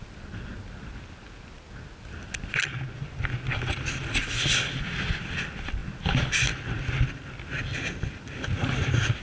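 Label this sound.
skis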